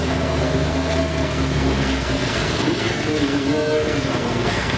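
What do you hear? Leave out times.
Heavy diesel truck engines labouring under load as loaded trucks crawl through deep mud ruts, a steady low drone whose pitch shifts up and down with the throttle.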